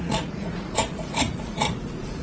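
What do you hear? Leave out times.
Large tailor's shears snipping through jacket fabric.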